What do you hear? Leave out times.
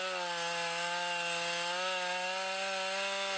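Husqvarna 240 chainsaw's two-stroke engine revving up and cutting through a log, its pitch wavering under load.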